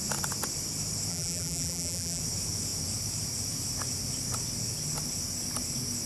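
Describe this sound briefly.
Insects chirring steadily at a high pitch.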